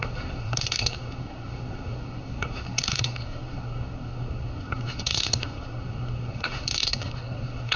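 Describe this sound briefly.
Hand ratchet with an 8 mm five-point socket unscrewing tight side caps from an electric car's drive inverter housing.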